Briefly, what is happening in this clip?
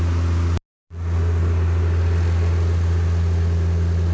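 Airliner engines droning steadily, heard inside the passenger cabin in flight.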